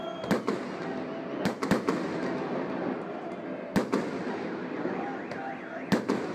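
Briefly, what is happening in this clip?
Fireworks going off: about a dozen sharp bangs at irregular intervals over a steady wash of background noise and voices.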